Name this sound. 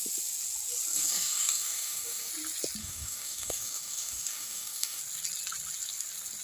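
frying food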